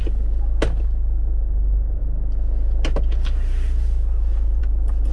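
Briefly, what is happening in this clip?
Idling engine of a GM Daewoo Winstorm heard inside the cabin as a steady low drone.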